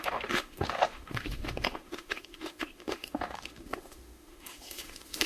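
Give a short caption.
Close-miked eating sounds: a person chewing and crunching, with a dense run of short clicks and crackles from the mouth, while eating Korean black-bean instant noodles and fried chicken.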